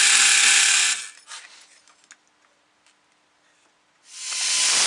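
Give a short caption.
A drill bit fitted into a drill chuck with small clicks and rattles.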